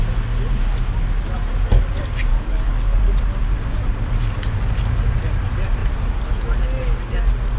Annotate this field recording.
Entrance to mall. Recorded with Sennheiser ambeo headset.